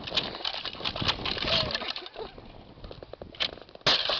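Boots kicking and stomping an old Gateway CRT monitor's plastic casing: a run of sharp cracks and knocks, then a loud hit about four seconds in.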